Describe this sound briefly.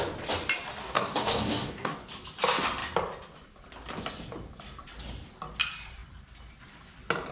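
Dishes and pots clattering and clinking as they are handled, with repeated short knocks and an occasional brief metallic ring.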